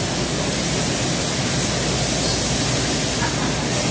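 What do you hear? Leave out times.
Steady, even hiss of factory machinery at an automated station working an aluminium casting, with a couple of faint ticks.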